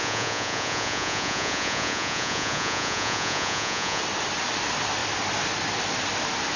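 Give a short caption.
Steady, loud rushing of running water, like a small waterfall, with no break or rhythm.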